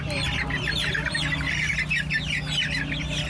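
A cage of young black chickens peeping and cheeping, many short, high, falling calls overlapping constantly over a steady low hum.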